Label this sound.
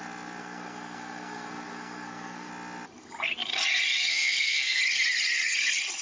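espresso machine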